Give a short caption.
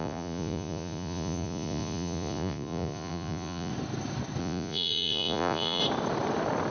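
Engine and road noise from on board a moving vehicle.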